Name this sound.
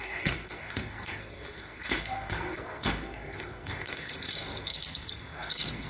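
baby handling toys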